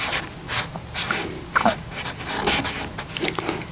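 Felt-tip marker drawing on paper: faint, quick scratchy strokes one after another, with one short falling squeak a little before the middle.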